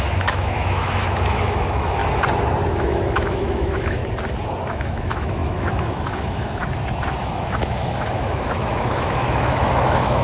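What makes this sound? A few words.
footsteps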